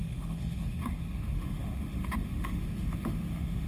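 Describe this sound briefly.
Off-road mud rig's engine running steadily at idle, heard from inside the cab.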